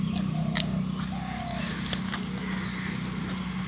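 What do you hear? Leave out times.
Insects trilling steadily and high-pitched, over a low hum, with scattered short chirps and clicks.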